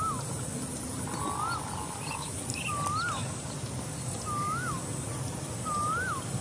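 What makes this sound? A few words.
animal call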